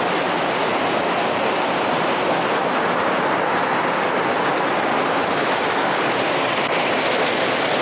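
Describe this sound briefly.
Steady rushing of a small waterfall spilling into a stream pool.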